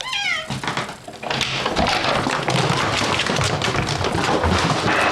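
Young cats' paws and claws pattering and scrabbling fast on a hardwood floor as they run for their food, a dense run of taps and thuds that starts about one and a half seconds in. A short high squeak comes just before.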